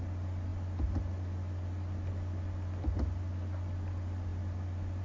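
A few sharp computer mouse clicks, spread a second or two apart, over a steady low electrical hum.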